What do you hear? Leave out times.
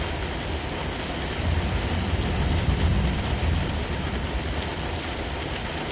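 Heavy thunderstorm rain falling in a steady hiss.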